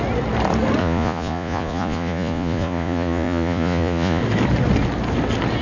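Many runners' footsteps on asphalt, a stream of irregular light taps over a steady hubbub of background voices.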